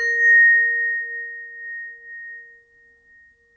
Sound effects > Other mechanisms, engines, machines
metal shop foley -077
boom, crackle, perc, percussion, strike, tink, tools, wood